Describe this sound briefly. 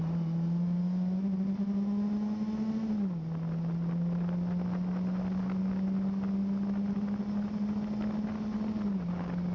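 Classic Formula Ford's 1600 cc Ford Kent four-cylinder engine at racing revs, heard from the cockpit.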